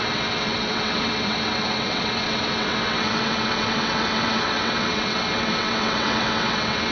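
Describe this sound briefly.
Hubsan Spyhawk RC plane's electric motor and propeller whining steadily in flight, heard through the onboard Mobius camera's microphone over a rush of air.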